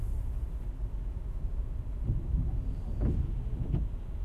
Inside driving car in rain city stop n go
Field recording from inside the car of me driving in the city on different types of road (cobblestone, asphalt), You can hear the blinker/indicator often, I had to stop and accelerate a few times.
car, city, driving, field, inside, noise, raining, street, traffic, windshield, wiper